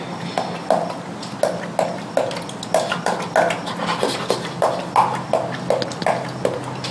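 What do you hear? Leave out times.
Chimpanzee clacking its teeth while grooming another chimpanzee.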